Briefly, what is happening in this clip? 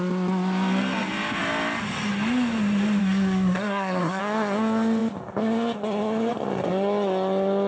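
Rally cars driven flat out, one after another: engines revving hard up through the gears with sharp drops at each shift and brief lifts, with tyres squealing and sliding on loose surfaces. A Citroën C2 rally car is heard first.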